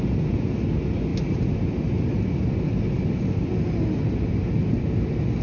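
Steady cabin noise inside an Airbus A320 on approach: engine and airflow noise as an even rush, with a faint steady high whine over it.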